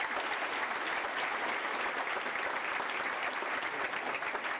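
An audience applauding: a sustained, steady round of clapping from many people.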